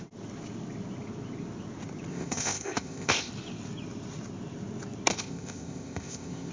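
Fastpitch softball pitches smacking into a catcher's mitt: a few short, sharp smacks, the loudest about three and five seconds in, over a steady low outdoor rumble.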